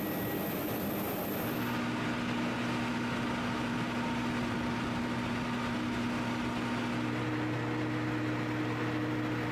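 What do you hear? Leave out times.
Steady jet aircraft noise on an airport ramp.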